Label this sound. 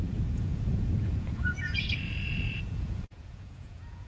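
songbird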